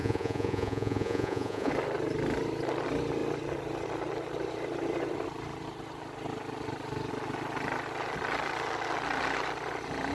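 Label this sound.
motorcycle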